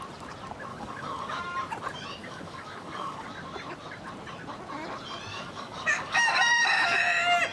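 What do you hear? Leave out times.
Chickens clucking.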